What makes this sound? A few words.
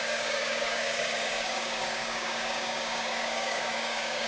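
hair dryer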